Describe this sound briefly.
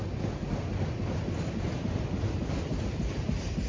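Freight train of autorack cars rolling past: a steady rumble of steel wheels on rail.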